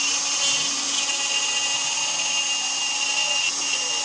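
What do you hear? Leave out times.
Router spindle on a homemade CNC machine running steadily with a high whine as its bit cuts a round recess in a wooden board. Underneath it, the machine's axis drives whine up and down in pitch as the cutter moves back and forth.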